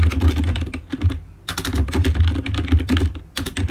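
Fast typing on a computer keyboard: a rapid run of key clicks, pausing briefly twice.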